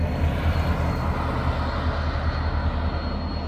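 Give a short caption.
Escanaba & Lake Superior diesel locomotive 501 running at a road grade crossing: a steady low engine rumble.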